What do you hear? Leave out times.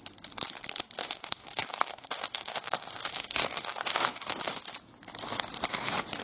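Foil wrapper of a trading-card pack crinkling and tearing as it is opened by hand.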